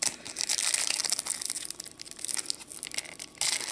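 Foil wrapper of a Pokémon trading card booster pack crinkling and crackling as it is handled and worked open by hand, loudest just before the end.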